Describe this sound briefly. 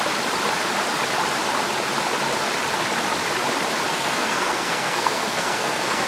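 Forest stream rushing over rocks: a steady, unbroken wash of running water.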